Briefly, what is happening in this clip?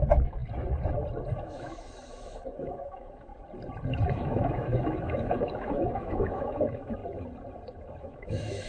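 Scuba diver breathing through a regulator underwater: a short hiss on each inhalation.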